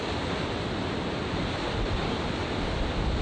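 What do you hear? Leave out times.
Ocean surf: waves breaking and washing in a steady rushing noise, with wind buffeting the microphone now and then.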